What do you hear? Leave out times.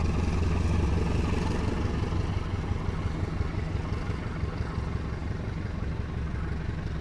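Diesel-hauled passenger train passing on the main line.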